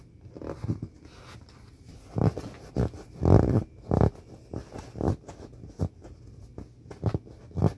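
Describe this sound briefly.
A hand rubbing, pressing and patting the inflated vinyl skin of a 1996 Intex elephant sprinkler toy: irregular rubbing and crinkling of the plastic.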